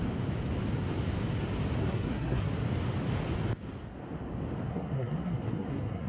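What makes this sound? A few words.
river rapids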